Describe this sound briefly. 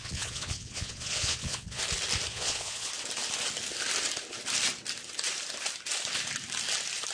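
Stiff brown wrapping paper crinkling and crumpling as hands fold and press it tight around a filter canister, with a few brief pauses.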